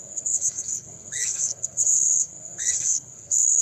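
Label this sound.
hanging parrot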